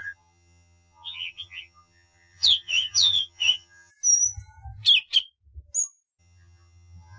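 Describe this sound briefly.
Golden-fronted leafbird singing: a fast, varied run of sharp whistled notes and chirps, many sweeping quickly down in pitch, with short gaps between phrases.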